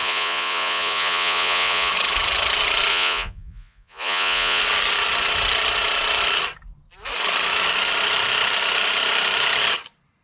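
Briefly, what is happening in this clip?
Small handheld power carver with a short chain bar running at high speed and cutting into wood, a steady high-pitched whine that cuts off abruptly several times and starts again.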